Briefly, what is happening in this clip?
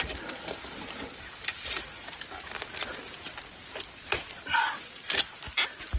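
A short-handled shovel digging into wet dirt and roots: a few faint scrapes and sharp knocks.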